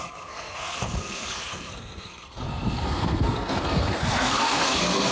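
Sur-Ron electric dirt bike riding past on a dirt trail: a thin electric-motor whine with the rush of tyres over dirt and brush and a rough wind rumble, swelling to its loudest about four to five seconds in as the bike passes close.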